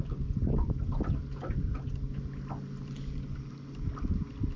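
Electric trolling motor humming steadily, with irregular light knocks over it; the hum fades about four seconds in.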